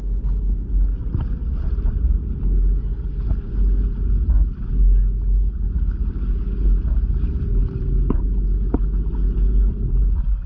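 Small boat under way on choppy open water: a steady low rumble of wind on the microphone and water moving against the hull, with a few sharp knocks near the start and again a little before the end.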